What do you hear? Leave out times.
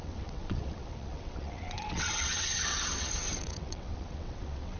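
Spinning reel whirring as a hooked fish is played on a bent rod: the reel's gears and drag running in stretches.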